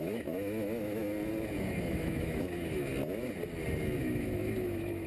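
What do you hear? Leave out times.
1987 Yamaha YZ490's single-cylinder two-stroke engine being ridden hard, its revs rising and falling over and over as the throttle is opened and shut, heard close up from on the bike.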